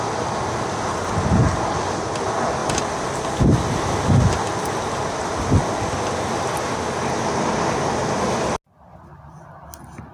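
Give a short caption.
Steady wind blowing over the microphone.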